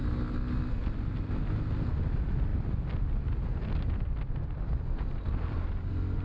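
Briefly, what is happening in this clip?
Yamaha FZ25's 249 cc single-cylinder engine running through its stock exhaust at road speed, its note rising and falling several times as the throttle changes. Heavy wind noise on the microphone.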